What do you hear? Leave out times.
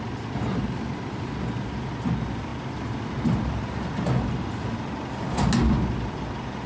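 Mack front-loader garbage truck's diesel engine idling steadily.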